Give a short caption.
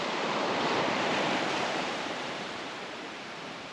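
Small waves breaking and washing up a sand and shingle beach.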